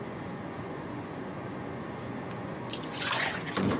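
Milk poured from a plastic jug into a measuring cup, faint and steady; about three seconds in the cupful is tipped into a plastic blender cup, a louder splash ending in a sharp thump just before the end.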